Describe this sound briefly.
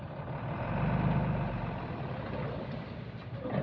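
Heavy diesel earthmoving machine engine running steadily.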